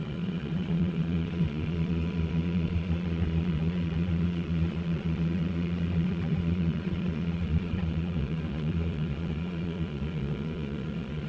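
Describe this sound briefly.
Embraer EMB 120 Brasilia's turboprop engines and propellers running at low power as the aircraft taxis, heard inside the cabin: a steady deep drone with a faint steady whine above it.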